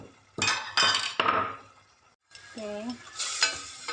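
A metal ladle clinking and scraping against a stainless steel pot while stirring spice paste, the strokes ringing. After a short break about two and a half seconds in, the paste sizzles as it fries, with lighter stirring clinks.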